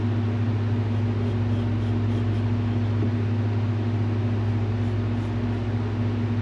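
A running fan: a steady low electric hum with an even rush of air, unchanging throughout.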